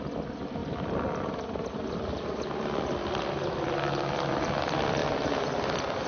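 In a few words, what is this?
aircraft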